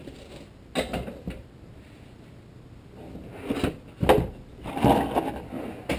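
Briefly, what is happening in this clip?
Engine parts and a wooden work block being handled and set down on a sheet-metal-covered workbench: a series of separate knocks, clunks and clatters.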